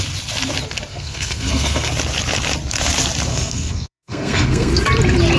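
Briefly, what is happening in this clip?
Plastic sack rustling and crackling as white powder is shaken out of it onto dry feed in a concrete pot.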